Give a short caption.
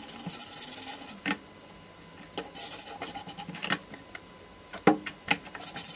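A scouring pad scrubbing the rusty, fluted steel canister of a WWII German gas mask, in bouts of rubbing with short pauses between them. A few sharp knocks come from the metal can being handled.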